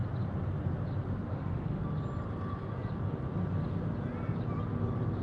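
A steady low rumble of a heavy vehicle running, with faint high chirps over it.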